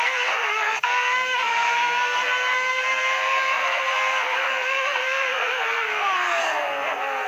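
Formula One car engine heard from the onboard camera, held high in the revs with a brief cut about half a second in, then the note falling near the end as the car slows for a corner.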